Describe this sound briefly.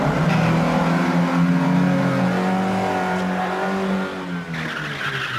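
A car engine revving hard as the car is driven in fast manoeuvres, its pitch rising and falling.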